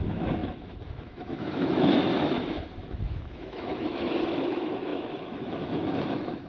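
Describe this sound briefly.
Skis sliding and carving on packed snow, with wind on the microphone.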